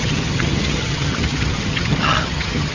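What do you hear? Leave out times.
Heavy rain falling steadily, a continuous hiss of downpour on a wet, flooded street.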